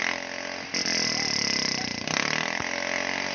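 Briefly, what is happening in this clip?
Yamaha Fino 125 scooter's single-cylinder four-stroke engine revved again and again through a gutted ("bobok") muffler, the exhaust note rising and falling with each blip of the throttle.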